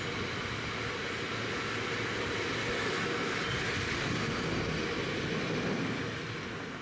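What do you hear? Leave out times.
A freight train's bogie tank wagons rolling past with a steady rumble and clatter of wheels on the rails.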